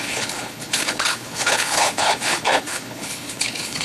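Scissors cutting through thin origami paper: a run of faint, short, irregular snips.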